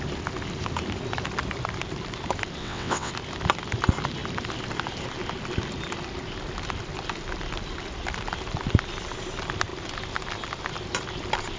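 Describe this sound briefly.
Long metal tongs clicking and scraping against a clay cooking pot as chicken pieces are lifted out, over a steady crackling patter.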